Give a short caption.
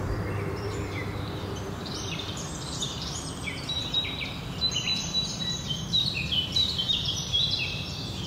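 Small birds chirping and twittering in many short high calls over a steady low background rumble.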